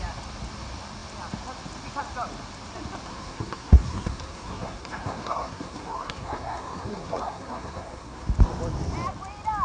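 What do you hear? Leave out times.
Hoofbeats of a horse trotting on arena sand, with indistinct voices in the background.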